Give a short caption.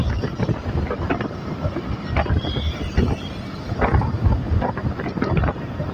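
Busy road traffic going past, motorcycles, cars and auto-rickshaws, with uneven rumbling and gusting on the microphone.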